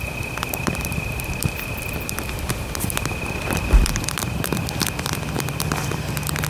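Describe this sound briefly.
Wood campfire of split kindling crackling and popping as it catches, with a steady high whine throughout.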